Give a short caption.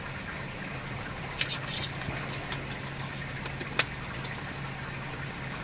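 Rainwater dripping and trickling in wet woods after rain, a steady faint hiss, with a few sharp clicks and small knocks over it.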